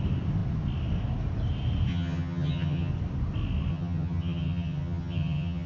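Rhythmic chorus of calling animals: short, high buzzing calls repeating a little faster than once a second, over a steady low rumble.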